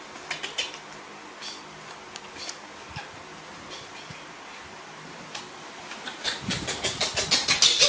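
Steady room hiss with scattered light ticks and rustles. From about six seconds in comes a quickening run of breathy bursts, several a second and growing louder, as a woman breaks into laughter.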